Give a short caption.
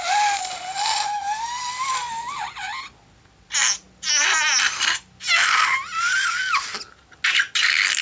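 Air and liquid forced out through the stretched rubber neck of a squeezed balloon.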